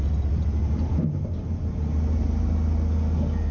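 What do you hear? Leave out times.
Caterpillar 950F wheel loader's diesel engine running steadily.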